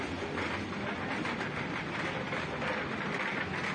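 A continuous rattling, rolling noise with many small irregular clicks and knocks.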